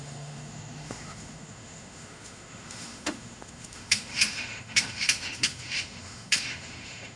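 A dog's claws tapping and scraping on a glass tabletop as it jumps up and rests its front paws on the table: a quick run of sharp clicks starting about four seconds in and lasting some two and a half seconds.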